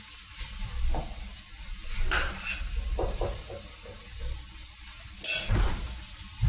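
A spoon scraping and tapping as roasted squash is scooped from a glass bowl into a food processor, with a few soft knocks. A sharper clank comes about five and a half seconds in.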